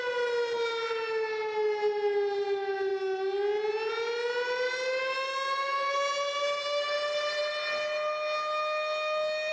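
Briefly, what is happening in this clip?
A siren wailing.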